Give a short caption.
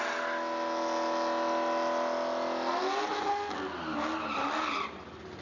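A V8 drag car doing a burnout.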